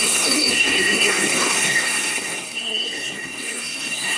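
Steel wheels of passing railroad cars squealing on the rails, several high tones held over a low rolling rumble. The squeal fades briefly about three seconds in, then comes back.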